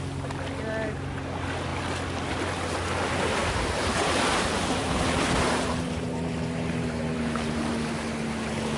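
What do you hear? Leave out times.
Small waves washing in at a sandy shoreline.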